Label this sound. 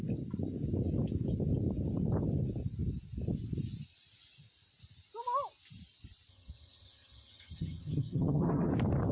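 rumble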